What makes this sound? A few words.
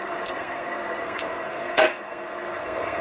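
gunshot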